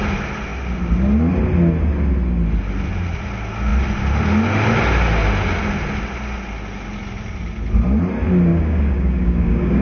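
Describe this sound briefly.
1972 Intermeccanica Indra Spider's inline engine revving, its pitch climbing and falling several times over.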